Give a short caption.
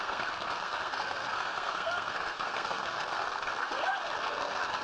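Studio audience applauding steadily, with a few voices calling out over the clapping.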